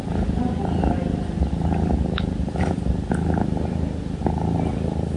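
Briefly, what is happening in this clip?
Kitten purring faintly and steadily.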